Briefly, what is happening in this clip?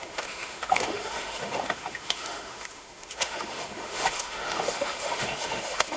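Creek water splashing and sloshing in irregular bursts as people wade knee-deep and jab long-handled tools into a log clog, over a steady trickle of flowing water.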